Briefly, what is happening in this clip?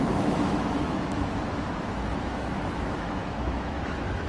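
City road traffic: double-decker buses and cars running and passing, a steady rumble of engines and tyres with no siren.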